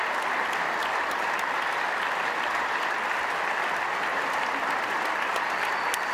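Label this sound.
crowd applause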